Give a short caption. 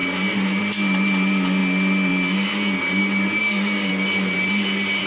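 Vacuum cleaner running steadily with its mattress-cleaning head on a bed mattress: a constant motor hum under a high, steady whine.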